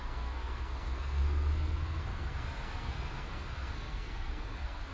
Löhrrondell, Herz-Jesu Kirche, Koblenz, Deutschland - Löhrrondell 5
Binaural recording of the square. Fifth of several recordings to describe the square acoustically. Here a homeless guy who is sitting in front of the church is starting a monologue. Rainy days, the sound of cars on the wet street. Sometimes you hear the rehearsal of an organ.